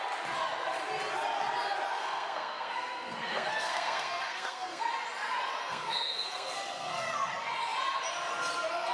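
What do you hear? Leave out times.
Live sound of a basketball game in a gymnasium: a basketball bouncing on the hardwood court, with players' and spectators' voices running throughout.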